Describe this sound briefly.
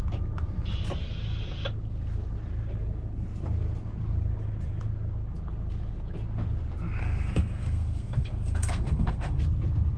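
Sailing catamaran's engine running steadily in gear, a low even hum, with a few brief higher squeaks and clicks over it.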